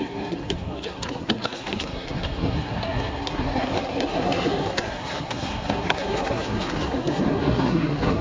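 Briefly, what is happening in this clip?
Wind buffeting the microphone and lake water washing against a concrete breakwater wall, with scattered sharp clicks and taps throughout.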